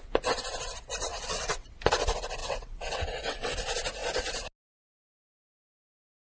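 Marker pen writing a word by hand, its tip scratching across the surface in a run of strokes with short breaks between letters. It stops about two thirds of the way in, followed by silence.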